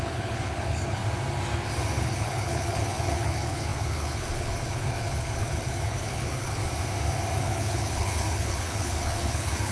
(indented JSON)
{
  "title": "Norient Office, Progr, Waisenhausplatz, Bern, Switzerland - construction site",
  "date": "2012-07-11 10:51:00",
  "description": "Construction site noises, machines, water, traffic at Kulturzentrum PROGR, just in front of the Norient Headquarters in Bern, Switzerland. Recorded on Zoom H4n by Michael Spahr (VJ Rhaps).",
  "latitude": "46.95",
  "longitude": "7.44",
  "altitude": "543",
  "timezone": "Europe/Zurich"
}